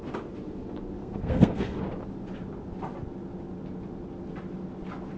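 A coonhound's claws ticking irregularly on a hard floor as it paces and circles restlessly during a liver-shunt spell, over a steady low hum, with one heavier thump about one and a half seconds in.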